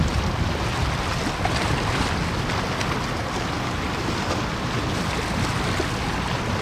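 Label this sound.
wind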